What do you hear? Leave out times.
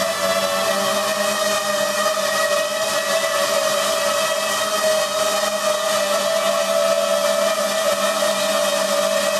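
Small quadcopter drone's electric motors and propellers whirring in flight, a steady high-pitched whine that wavers slightly in pitch.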